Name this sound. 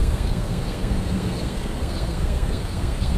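insect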